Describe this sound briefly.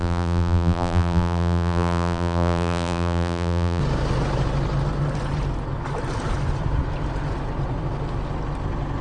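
Engine of the Isuzu ute idling steadily at the boat ramp.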